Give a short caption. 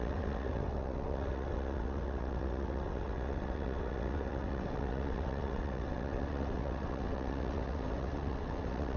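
BMW R 1250 GS Adventure's boxer-twin engine running steadily while riding.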